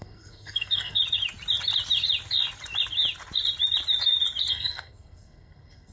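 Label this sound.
toy bird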